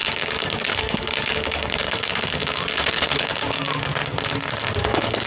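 Firework crackling: a dense, continuous rattle of sharp pops, with a low steady hum underneath.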